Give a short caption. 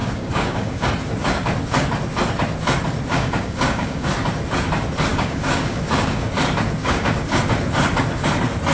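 Water-powered up-and-down sash sawmill cutting.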